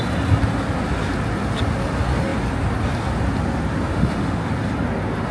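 Steady rushing roar of a fog cannon truck's big fan blowing mist, unbroken throughout, with a couple of faint brief ticks.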